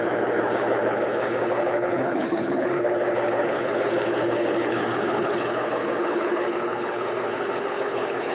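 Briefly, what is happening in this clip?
Engine sound from a radio-controlled toy vehicle, most likely its built-in sound unit.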